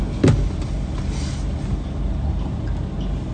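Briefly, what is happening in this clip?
Car engine idling with a steady low hum, heard from inside the cabin while stopped in traffic.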